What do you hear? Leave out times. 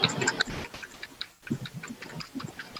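A whiteboard duster being wiped across a whiteboard, faint.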